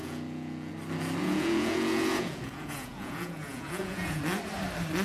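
Drag-race car engines at the start line. One is held at high revs, its pitch climbing steadily for about two and a half seconds. Then an engine is blipped up and down over and over, about twice a second.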